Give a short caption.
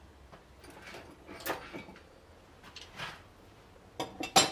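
Small metal objects being handled and clinking against each other: a few scattered clinks.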